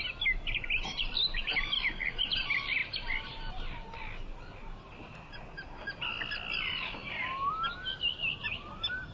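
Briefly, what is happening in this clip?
Several birds chirping and singing over a faint steady outdoor hiss.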